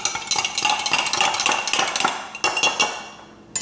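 Metal spoon stirring powder into water in a glass mason jar, clinking rapidly against the glass. The stirring stops about three seconds in, with one more clink near the end.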